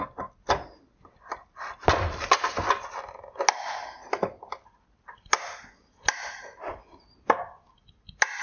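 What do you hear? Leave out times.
Plastic parts of a Mercedes-Benz E-Class LED headlight being worked apart by hand: irregular clicks, knocks and scraping as a white plastic clip is pushed in and a black plastic inner-mount bracket is pried and pulled out.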